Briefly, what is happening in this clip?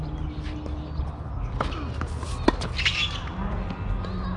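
Tennis ball struck and bouncing on a hard court during a rally: a couple of sharp knocks.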